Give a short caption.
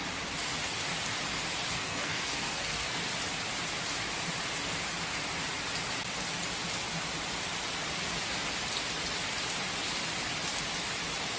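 Steady rain falling, an even hiss with no pauses or changes.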